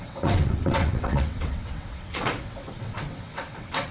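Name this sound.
knocks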